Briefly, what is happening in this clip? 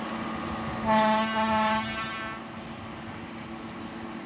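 Brill Model 75 railcar's engine running steadily as it pulls away.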